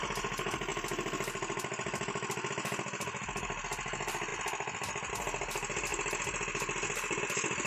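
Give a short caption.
Small stationary engine running steadily, driving a sugarcane juice press through a V-belt.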